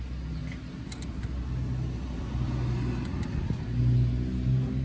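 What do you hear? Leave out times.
The Dodge D300's engine turning over on its starter, cranking without firing because the ignition is giving no spark. It gets louder towards a peak late on.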